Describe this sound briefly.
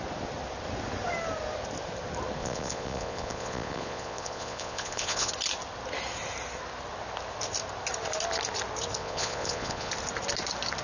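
Tortoiseshell cat meowing.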